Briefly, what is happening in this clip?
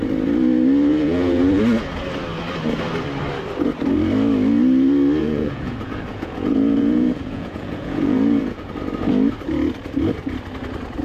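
Two-stroke engine of a KTM EXC 300 TPI enduro motorcycle, heard from on the bike, revving up and dropping back again and again as the throttle is opened and shut and the gears are changed.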